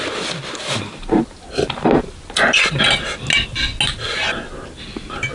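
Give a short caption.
A metal fork clinking and scraping against a dish of noodles.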